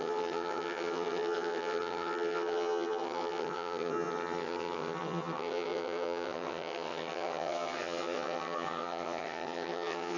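Several GP2 race cars' Mecachrome V8 engines running at high revs at the same time, their notes overlapping. The pitch climbs and drops with each gear change, and near the end a car's note swells and falls as it passes.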